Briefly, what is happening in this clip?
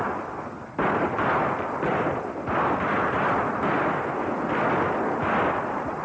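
Many horses galloping together.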